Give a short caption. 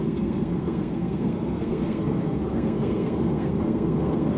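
Cabin noise inside a Ryanair Boeing 737 taxiing.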